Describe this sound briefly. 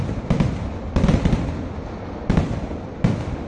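Fireworks barrage.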